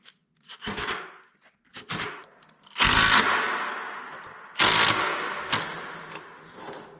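Cordless impact driver hammering screws through a swivel caster's steel mounting plate into a wooden workbench leg, in rattling bursts. The longest bursts start about three seconds in and again near five seconds, with shorter knocks before and after.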